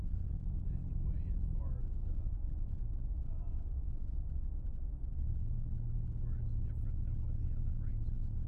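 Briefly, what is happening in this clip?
Turbocharged Buick Regal T-Type V6 heard inside the cabin while driving.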